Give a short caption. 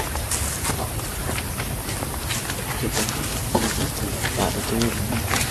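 Scattered light clicks and crinkles of a thin clear plastic cup and bag as a baby macaque handles them.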